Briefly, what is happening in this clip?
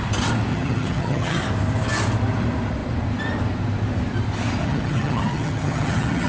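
Double-stack intermodal freight train passing: a steady rumble of the well cars rolling on the rails.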